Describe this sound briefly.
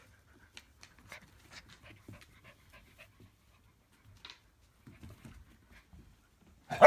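Dogs at play: soft panting and faint scattered clicks for most of the time.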